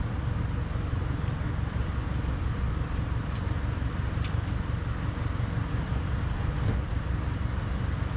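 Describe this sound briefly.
Steady low rumble with a faint hum, with a few light clicks of hands and parts moving inside a car door shell.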